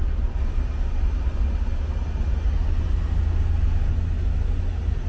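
Steady low rumble of a truck's engine and road noise, heard from inside the cab while driving.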